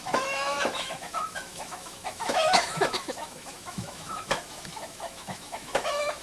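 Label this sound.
poultry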